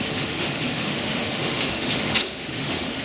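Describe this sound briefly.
Heavy rain pouring down with a steady rushing noise, peppered with many sharp ticks of drops striking close by.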